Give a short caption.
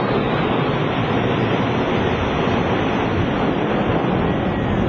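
Jet engines of a large formation of F-14 Tomcat fighters flying overhead.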